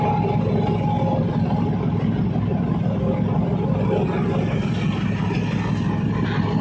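Large passenger ferry's engines running with a steady low drone as the ship moves slowly alongside the pier to berth.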